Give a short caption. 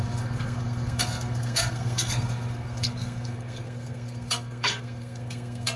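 Egg patties and toast frying on a flat griddle, with a faint sizzle over a steady low hum.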